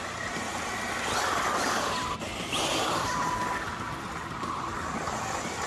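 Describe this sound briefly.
Losi Super Baja Rey 2.0 1/6-scale electric RC truck on 8S LiPo power driving on gravel: the brushless motor whines and the tyres scrabble on the loose stones.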